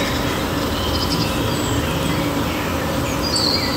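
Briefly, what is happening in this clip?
Woodland ambience.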